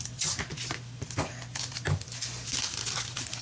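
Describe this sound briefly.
Glossy gift-wrapping paper crinkling and rustling as a box is wrapped and the paper folded and creased by hand, with a few sharp clicks. A steady low hum runs underneath.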